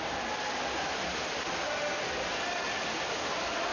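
Spectators cheering and shouting in an echoing indoor pool hall, over the splashing of swimmers racing butterfly; a steady, dense din with no pauses.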